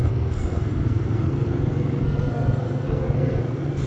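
A steady low mechanical drone, an engine or motor running without change.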